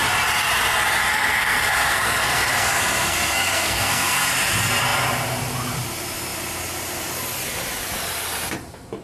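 Air-mist coolant nozzle hissing steadily on a Tormach PCNC 1100 CNC mill while a No. 35 drill feeds into a 4140 steel part; the hiss eases off as the drill retracts and cuts off suddenly near the end.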